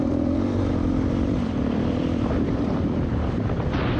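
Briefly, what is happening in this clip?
Single-cylinder Suzuki dual-sport motorcycle engine on a rocky trail.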